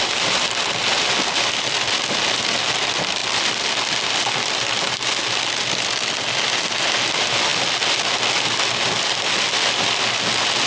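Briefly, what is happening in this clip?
Heavy downpour hammering on a car's windscreen and roof, heard from inside the moving car as a dense, steady hiss, so heavy that the wipers cannot keep the glass clear.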